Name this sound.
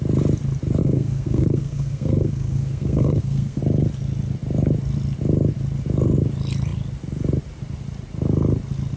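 cat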